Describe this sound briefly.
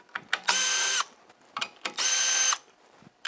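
Milwaukee cordless drill-driver backing screws out of a sheet-metal guard, spinning in short runs.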